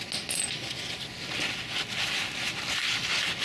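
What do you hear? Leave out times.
Small handling noises from gloved hands, the plastic sealant bottle and its filler tube at a tyre's open valve stem.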